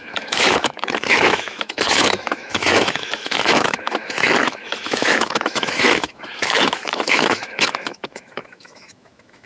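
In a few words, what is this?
footsteps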